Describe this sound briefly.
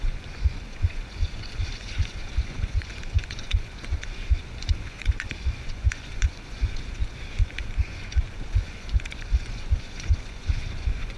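Mountain bike ridden along a wet dirt trail.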